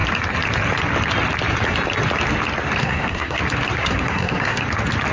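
Football supporters in a stadium applauding: many hands clapping in a dense, even patter.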